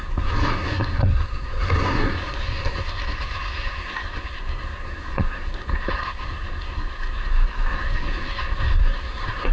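Kawasaki KLE500's parallel-twin engine running steadily at low revs, with a few sharp knocks over it.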